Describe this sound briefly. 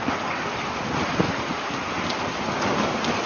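Steady rain falling on flat concrete rooftops and standing puddles: an even hiss of water dense with individual drop ticks.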